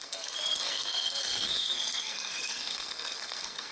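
An audience applauding, with a thin high whistling tone over the clapping from about half a second in until nearly three seconds in.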